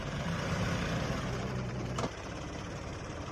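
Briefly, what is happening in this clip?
John Deere 5204 tractor's diesel engine working under load as it pulls a trailer heavily loaded with sand.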